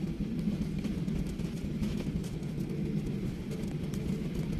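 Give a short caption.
Cabin noise of a jet airliner on its landing roll just after touchdown: a loud, steady low rumble of engines and tyres on the runway, easing off slightly as the aircraft slows.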